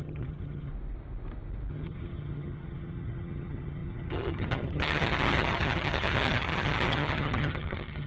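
Overloaded dashcam microphone with a loud, rumbling road and engine noise of a car at speed, then, about four and a half seconds in, a head-on car collision: a harsh, loud crash noise that lasts a couple of seconds before fading.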